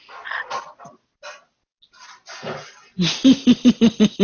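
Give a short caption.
A woman laughing.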